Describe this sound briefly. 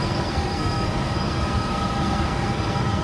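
Helicopter in flight: a loud, steady drone of rotor and engine, with a few thin steady whining tones over it and no change in pitch or level.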